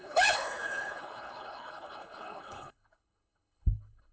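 Burst of laughter: a loud rising whoop about half a second in, trailing into laughter that stops abruptly about three seconds in. A short dull thump near the end.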